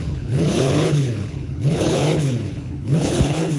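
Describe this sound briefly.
Benelli 750 Sei's air-cooled inline six-cylinder engine revved with a series of quick throttle blips, each rising and falling in pitch.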